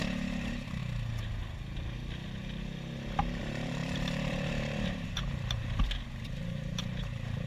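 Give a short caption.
Maxi-scooter engine running while riding, its pitch rising and falling as the throttle opens and closes, over a steady rush of wind noise with occasional short knocks.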